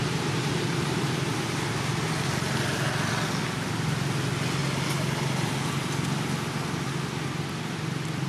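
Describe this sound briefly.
A steady low mechanical hum with a faint hiss over it.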